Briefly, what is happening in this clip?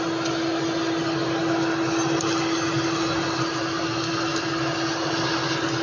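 A few sharp hammer blows on a set tool held against the red-hot tip of a leaf-spring steel spear blade on the anvil.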